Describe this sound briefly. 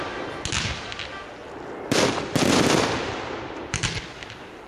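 Aerial firework shells bursting overhead, about nine bangs at uneven intervals, some loud and some fainter, each trailing off in a decaying rumble.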